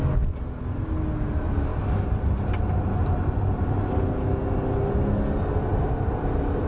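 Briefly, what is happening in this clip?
Porsche 911 flat-six engine, heard from inside the cabin, pulling hard on a race track.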